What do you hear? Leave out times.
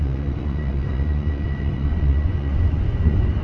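Toronto Rocket subway train pulling out of the station, heard from inside the car: a low rumble of the wheels on the rails that grows louder.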